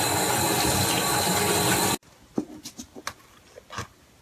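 A steady rushing hiss, like a running tap, that cuts off abruptly about two seconds in. It is followed by near quiet with a few faint, short clicks.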